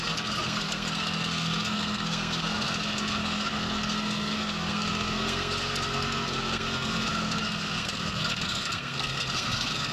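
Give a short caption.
Polaris RZR side-by-side's engine running under way on a rough dirt track.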